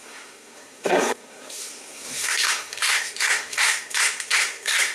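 Spice shaker shaken over raw chicken: one swish about a second in, then a quick even run of rattling shakes, about three a second, from about two and a half seconds in.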